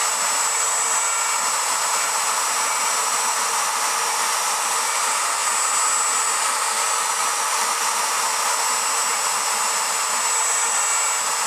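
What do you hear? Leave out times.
Router spindle and bit of a home-built belt-drive CNC router cutting into cherry.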